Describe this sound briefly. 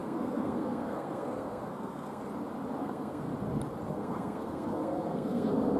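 Wind buffeting the microphone over open-air ambience, a steady low rush that swells and fades, with faint, indistinct voices in the distance.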